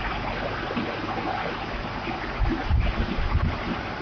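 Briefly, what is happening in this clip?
Irregular low rumbles and thumps on the microphone.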